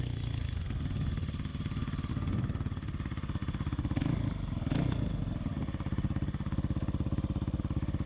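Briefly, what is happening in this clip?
Kawasaki KLX300R single-cylinder four-stroke dirt bike engine under way, revving up and down through the gears with its pitch rising and falling repeatedly.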